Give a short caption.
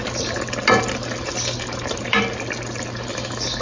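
A wooden spoon stirring chicken pieces in broth in a pot: liquid sloshing, with several sharp knocks of the spoon against the pot, over a steady low hum.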